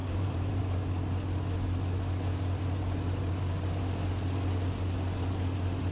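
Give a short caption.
Tractor and PTO-driven Bearcat flail chopper running steadily while chopping green grass and blowing it through the spout into a wagon: an even, unbroken engine-and-machine hum.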